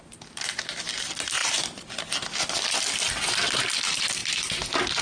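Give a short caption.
Foil wrapper of a Panini Adrenalyn XL trading-card packet being torn open and crinkled by hand.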